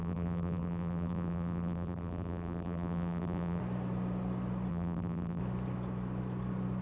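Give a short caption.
Diesel vehicle's engine running with tyre and road noise, heard from inside the cabin while driving.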